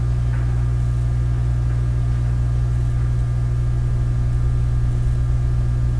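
Steady low electrical mains hum, with a few faint steady higher tones above it and a couple of faint soft ticks.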